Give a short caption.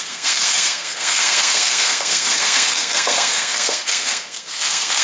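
Rustling and handling noise as purchases are rummaged through and picked up, with a few soft knocks.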